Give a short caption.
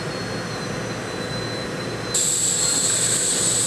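SEPTA electric commuter train at the platform: a steady hum of its equipment with a faint high whine.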